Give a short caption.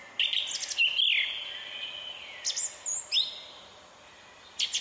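Canada goose goslings peeping.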